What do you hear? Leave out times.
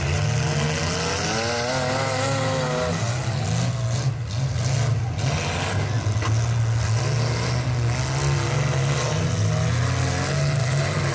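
Mid-size demolition derby car engines revving hard, their pitch rising and falling as the cars reverse and ram one another.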